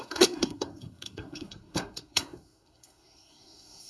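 Inner lid of a Hawkins pressure cooker being fitted into the pot and locked in place: a quick run of sharp metal clinks and knocks for about two and a half seconds, then a faint hiss near the end.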